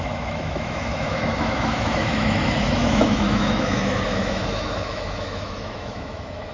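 Regional passenger railcar passing close by on the track, its running sound building to a peak about three seconds in, with a single wheel click there, then fading as it draws away.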